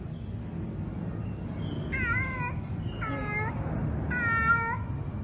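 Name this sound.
cat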